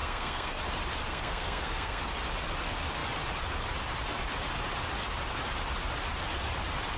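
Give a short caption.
Steady rushing water noise, even and unbroken.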